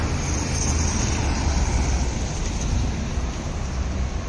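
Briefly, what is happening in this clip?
Steady, loud running noise of a moving vehicle.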